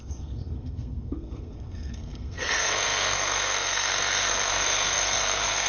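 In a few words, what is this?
reciprocating saw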